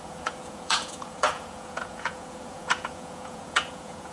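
Plastic shape-sorter blocks clicking and knocking against the plastic toy cube as a toddler handles them and pushes them into its holes. About nine sharp taps, with two louder knocks about a second and one and a half seconds in.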